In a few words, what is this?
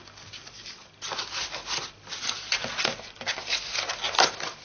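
plastic sheet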